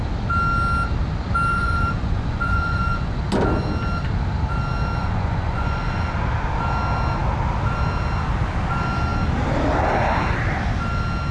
Niévroz, Impasse dAlsace, near the dam
A mule and an electric gate, drone coming from the dam.
SD-702, Me-64, NOS